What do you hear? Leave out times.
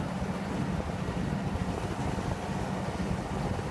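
A motor vehicle's engine running steadily while driving across frozen lake ice, with a low hum and a faint tone that creeps slightly higher in pitch. Wind rushes over the microphone.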